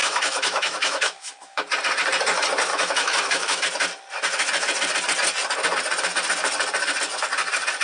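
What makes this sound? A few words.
hand plane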